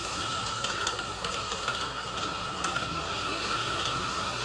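Interior noise of a moving city bus: a steady engine and road hum, with light rattles and clicks from the bus's fittings.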